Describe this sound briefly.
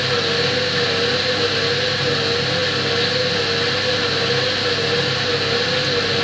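Hoover front-loading washing machine running on a delicate cycle: a steady hum with a whine that wavers up and down evenly.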